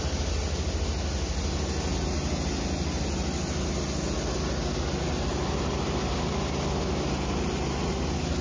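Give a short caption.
Malkit 997 combine harvester running steadily, its engine and threshing machinery humming at a constant pitch while the unloading auger pours grain into a trailer.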